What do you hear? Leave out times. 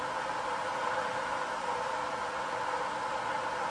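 Steady background noise of an indoor pool hall: an even hiss with no distinct sounds standing out.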